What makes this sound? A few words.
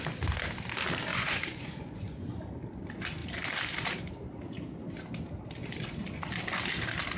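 wrapping paper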